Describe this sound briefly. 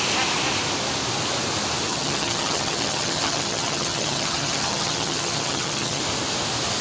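Waterfall plunging onto rocks and into a shallow pool: a steady, even rush of falling water.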